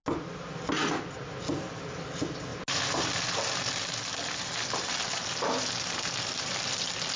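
A few separate knocks, then from about three seconds in, chicken wings sizzling steadily in hot oil in a frying pan, with occasional light knocks as they are turned with chopsticks.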